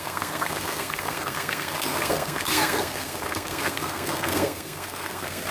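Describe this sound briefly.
Chicken feet simmering in a thick spicy sauce in an aluminium wok, the sauce bubbling and hissing steadily.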